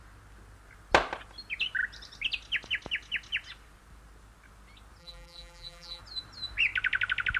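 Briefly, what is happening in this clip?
Recorded birdsong played from a portable radio-cassette player hung under a birdhouse: short chirping trills repeat.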